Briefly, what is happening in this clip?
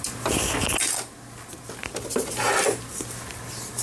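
Hands working on a Singer 3827 sewing machine to thread it.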